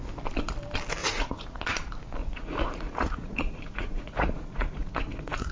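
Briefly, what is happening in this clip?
Close-miked biting and chewing of crusty baked bread, a steady run of crunches and mouth sounds.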